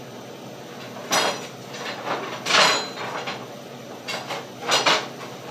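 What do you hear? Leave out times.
Steel pieces clanking and knocking against a steel fabrication table: about eight irregular metallic knocks, each with a short ring.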